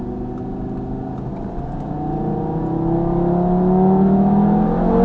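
2017 Audi TT RS's turbocharged 2.5-litre five-cylinder engine through its sports exhaust, heard from inside the cabin. It runs steadily, then from about one and a half seconds in pulls harder, rising slowly in pitch and getting louder as the car accelerates.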